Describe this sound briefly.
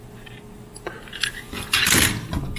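Die-cast toy cars being handled: a few light clicks and taps.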